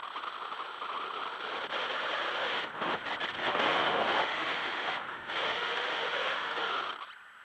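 Airflow rushing over a paraglider-mounted camera in flight, swelling and easing, with a brief lull near the end.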